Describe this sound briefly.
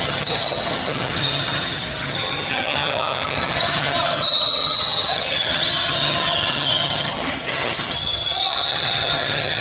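Indoor basketball game sounds echoing in a large gym: a basketball bouncing on the hardwood floor, sneakers squeaking, and players' voices calling out.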